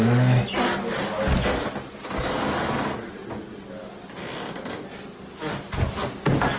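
A man's voice speaks briefly at the start, then quiet room sound follows, with a single sharp click or knock about six seconds in.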